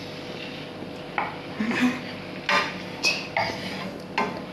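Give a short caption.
Crushed garlic and ginger sizzling faintly in oil in a nonstick frying pan while a wooden spatula stirs them.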